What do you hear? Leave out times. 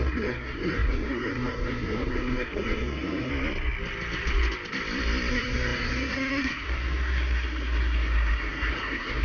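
Off-road vehicle engine running under way on a dirt trail, its pitch rising and falling several times as the throttle is worked. Heavy wind rumble on the microphone throughout.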